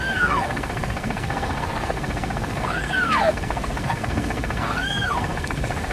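Newborn kitten mewing three times: faint, thin, high cries that each rise and then fall in pitch, a few seconds apart.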